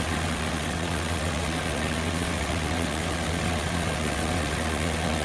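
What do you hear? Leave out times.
Sawmill machinery running steadily, a constant engine-like hum with no breaks.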